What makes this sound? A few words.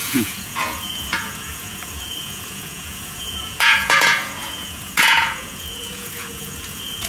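insect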